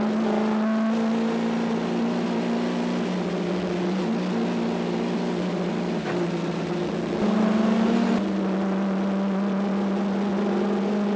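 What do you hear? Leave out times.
Race-prepared Pontiac Trans Am's 700-plus-horsepower V8 heard from inside the cockpit, running at a fairly steady engine speed with a few small steps in pitch.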